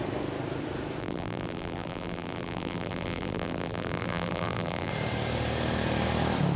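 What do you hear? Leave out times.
Motor-vehicle traffic.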